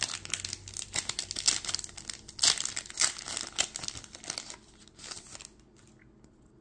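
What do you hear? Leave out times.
Trading card pack wrapper from a 2022 Topps Gallery box being torn open and crinkled by hand.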